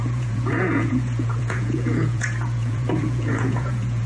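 A man's soft mouth noises and breathy vocal sounds as he mouths along while signing, with a few sharp clicks. A steady low hum runs under them.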